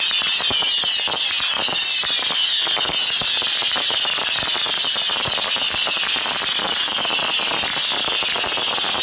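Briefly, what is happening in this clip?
Mass launch of a thousand Pyro Predator Thunderbolt rockets fired together in bundles: a dense wall of overlapping high whistles, each sinking slightly in pitch, over continuous rapid cracks and pops.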